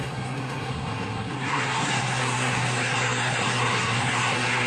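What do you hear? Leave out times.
Engines of tree-removal equipment running steadily with a low hum.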